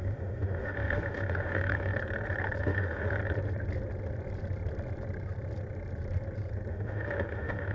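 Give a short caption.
Steady rumble of a bicycle being ridden, tyre and wind noise picked up by a camera mounted on the bike.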